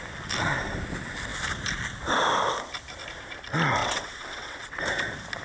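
Cross-country skier's hard, rhythmic breathing: four strong exhalations about a second and a half apart, in time with the stride. Under it a steady hiss of skis gliding in the classic tracks, with a few sharp clicks.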